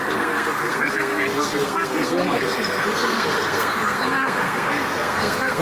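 Outdoor ambience of indistinct voices talking and calling in the background, with small birds chirping now and then.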